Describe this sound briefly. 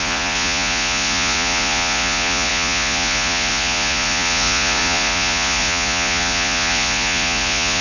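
Horizontal band sawmill running, its band blade cutting steadily lengthwise through a long timber beam: an even, hissy machine noise at constant level throughout.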